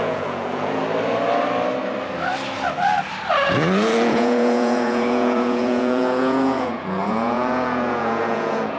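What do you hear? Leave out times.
Supercharged BMW M3 E92's V8 revving up and down over and over through a drift, with the tyres squealing.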